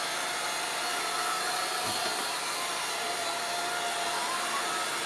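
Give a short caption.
Home Hero robot vacuum running steadily over carpet, a continuous whirring hum with a steady tone.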